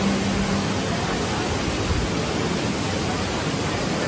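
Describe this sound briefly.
Underground cave waterfall pouring steadily into its pool: an even, unbroken rush of falling water.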